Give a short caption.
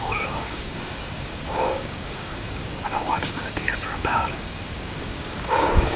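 Steady high-pitched insect trill, as of crickets at dusk.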